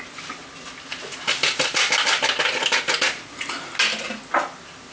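A run of quick dry ticks and rustling as a small packet of grated lemon peel is shaken and tapped out over a ceramic mixing bowl, then two separate sharp clicks.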